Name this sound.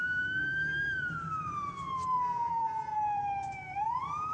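siren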